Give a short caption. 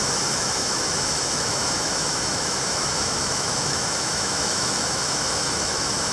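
Waterfall plunging into a rock pool: a loud, steady rush of falling water, hissy and bright, that does not change.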